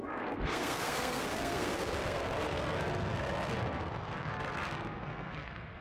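Lockheed Martin F-35 Lightning II's single Pratt & Whitney F135 engine in afterburner on a fast flyby: a jet roar that swells about half a second in, peaks with a sweeping, phasing hiss, then fades as the jet flies away.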